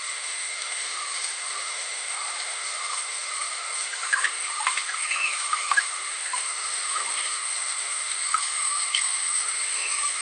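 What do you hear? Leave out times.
Thin jets from a small DIY fountain driven by a toy water pump, splashing and trickling back into a tub of water: a steady light patter with scattered drips, under a faint steady high whine.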